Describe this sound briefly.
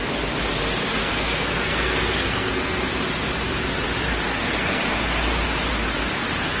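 Steady rain falling, an even hiss.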